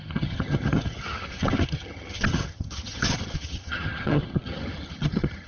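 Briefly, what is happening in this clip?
Ski-touring steps uphill in snow: irregular clicks and knocks of touring bindings and ski poles, over the scrape of skis sliding on snow.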